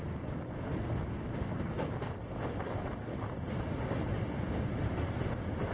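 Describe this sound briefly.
Train running over a steel truss rail bridge, heard from inside a coach by an open window: a steady, loud rumble of wheels on rails with a few faint clicks.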